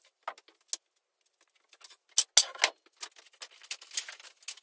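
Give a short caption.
Carpentry work on a timber wall frame: a stop-start run of short clatters, scrapes and knocks of wood and tools, broken by brief silences.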